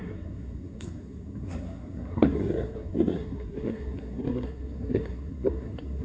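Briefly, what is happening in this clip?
A person chewing a crunchy dark-chocolate-coated pretzel bite.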